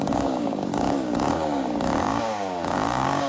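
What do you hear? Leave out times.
Used Makita two-stroke chainsaw running after being primed and started.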